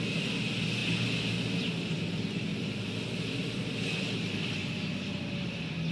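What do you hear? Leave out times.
Vehicle engine and road noise heard from inside the cabin while driving, a steady hum with tyre hiss. There are two sharp knocks.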